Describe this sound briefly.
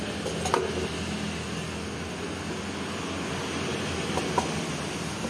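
Steady mechanical hum from a running machine, like a fan or engine, with a few faint clicks as hands work the plastic air-filter box to pull the filter out.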